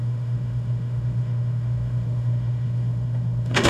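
A steady low hum, then a sudden burst of loud noises near the end.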